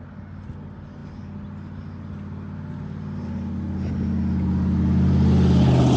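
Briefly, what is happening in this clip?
Road traffic passing on a bridge.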